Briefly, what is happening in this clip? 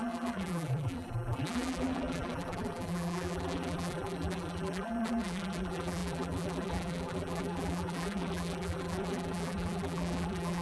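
An engine revving.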